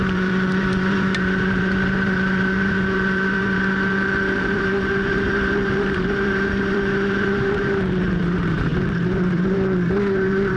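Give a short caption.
Superkart engine running at high revs, heard onboard with a constant rush of wind and road noise.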